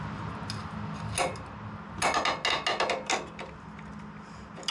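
Sharp metal clicks and clinks from a flat steel bar, used as a homemade valve spring compressor, working against a valve spring on a Tecumseh OHV engine's cylinder head. There is one click about one and a half seconds in, a quick run of a dozen or so clinks over the next second or two, and a last click near the end.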